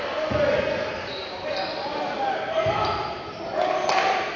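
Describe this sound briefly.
Basketball bouncing on a hardwood gym floor amid the echoing voices of players and spectators, with short high sneaker squeaks scattered through.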